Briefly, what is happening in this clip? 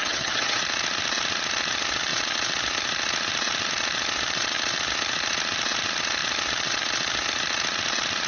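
Canon EOS-1D X Mark II's mirror and shutter firing in a continuous high-speed burst: a very fast, even mechanical clatter that carries on without a break.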